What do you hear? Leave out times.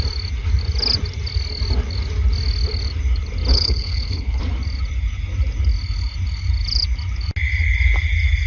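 Night insects calling.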